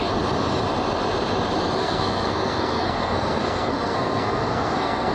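Gas blowtorch flame burning with a steady, loud rushing hiss while it heats a piece of metal held in tongs.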